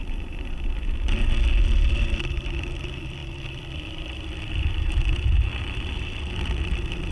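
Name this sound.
DC motor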